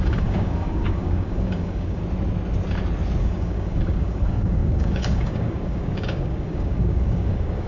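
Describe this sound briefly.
City street traffic heard while cycling, under a steady low rumble of wind on the microphone.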